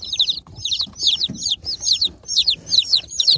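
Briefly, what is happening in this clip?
Baby chicks peeping nonstop.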